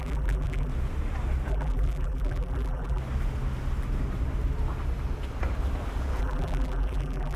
Hong Kong, Kennedy Town, 西環 - Binaural recording -- Exiting the Belcher Bay Harbourfront Promenade in Kennedy Town
This is a binaural recording. I am walking along the south-west exit of the "open space" in Kennedy Town. There are many people milling about, sitting around the benches, walking along the promenade. You can also hear briefly the waves crashing against the dock next to the promenade. It's a little chaotic, although on this night it was perhaps less crowded than usual. You can also hear a couple arguing in Cantonese.
25 February 2021, 20:26